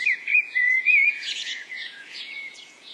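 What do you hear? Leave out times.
Wild birds calling and singing: a steady chatter of short high chirps.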